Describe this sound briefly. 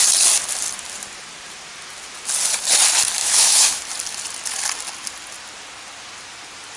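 Footsteps crunching through dry fallen leaves, in two spells of crackly rustling.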